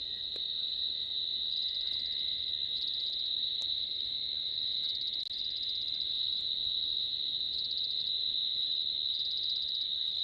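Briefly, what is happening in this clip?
Steady night chorus of crickets.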